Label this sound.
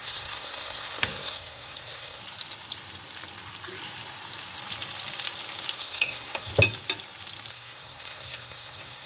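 frying food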